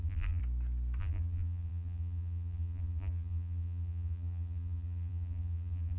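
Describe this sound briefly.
Steady low electrical hum, with a few faint, scattered clicks from a computer keyboard and mouse.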